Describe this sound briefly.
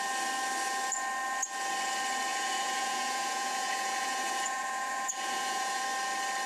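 Denford Orac CNC lathe spindle turning at 770 rpm while a tailstock-mounted 29/64-inch twist drill cuts into a spinning EN16T steel cylinder blank: a steady high-pitched whine with occasional sharp clicks.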